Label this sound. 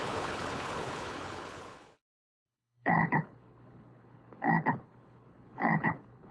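frog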